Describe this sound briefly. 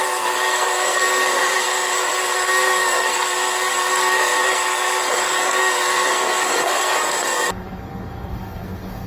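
A steady, drill-like whine made of several held tones, cutting in and out abruptly.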